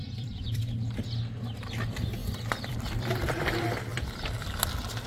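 Birds chirping and calling, with a few sharp knocks and a steady low hum underneath.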